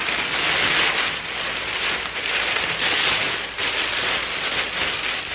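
Honeycomb kraft wrapping paper and tissue paper rustling and crinkling continuously as a parcel is torn open and unwrapped by hand.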